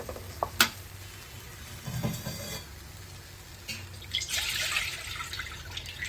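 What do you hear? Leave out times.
A spoon stirring gram-flour (besan) batter into hot tempering in a metal kadhai, scraping the pan with some sizzling and five sharp knocks of the spoon against the metal.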